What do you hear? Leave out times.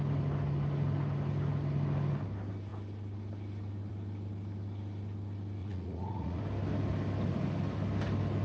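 Indesit IDC8T3 condenser tumble dryer running mid-cycle, a steady motor hum with the drum and fan going.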